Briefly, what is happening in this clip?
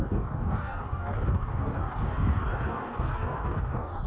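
Wind buffeting the microphone of a mountain bike's onboard action camera, mixed with the tyres rolling and rattling over a wet, gravelly trail.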